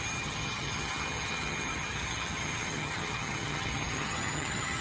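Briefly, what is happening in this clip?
Jet dragster's turbojet engine running on the starting line.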